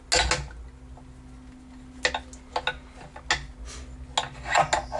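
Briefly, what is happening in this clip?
Light clicks and sharp metallic knocks of an Allen key and small aluminum parts as a press-fitted pulley housing on a small CNC lathe is worked apart by hand.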